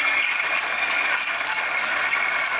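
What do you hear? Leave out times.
Automatic bandsaw-blade sharpening machine running, its abrasive grinding disc hissing against the saw teeth with a fast, steady clatter of clicks and an occasional louder knock.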